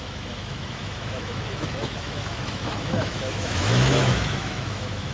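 Car engine running low and steady, with a louder swell of engine and tyre noise about three and a half seconds in that lasts under a second.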